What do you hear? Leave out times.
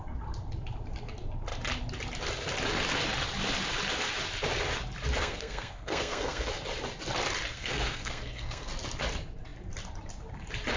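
Loose craft glitter being handled: an uneven, rustling hiss that swells and fades.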